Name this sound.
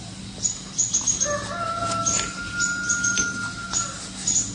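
rooster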